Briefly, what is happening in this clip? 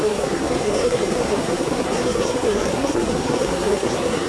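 Steady outdoor background noise, an even rush with no single source standing out.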